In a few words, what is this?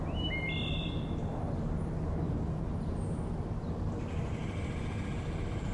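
wood thrush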